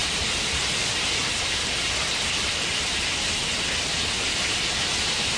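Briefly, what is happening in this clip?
A steady, even hiss with no pauses or changes, strongest in the upper range.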